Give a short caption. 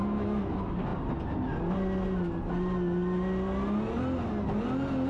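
900 bhp BMW M3 drift car at race pace, heard from inside the cabin: the engine's revs climb and drop over and over as it accelerates, shifts and slows through the corners.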